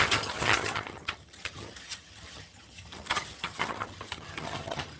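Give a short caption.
Large paper plan sheets being unfolded and handled, crackling and rustling on and off.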